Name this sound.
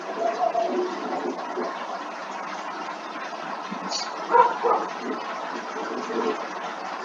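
room noise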